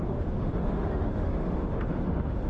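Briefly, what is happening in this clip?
Wind rushing over and buffeting the microphone of a camera on a moving bike, a steady loud rumbling rush.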